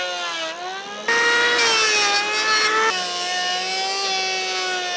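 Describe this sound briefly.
Electric hand planer running and shaving a wooden board. Its motor whine sags in pitch as the blades bite and rises again between passes.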